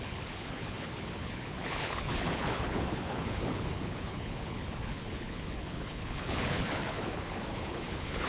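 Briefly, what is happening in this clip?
Thunderstorm ambience.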